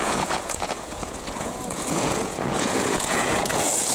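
Giant slalom ski edges scraping and carving on an injected icy course, with scattered sharp clicks. The scraping swells to a loud hiss about four seconds in, as the racer passes close.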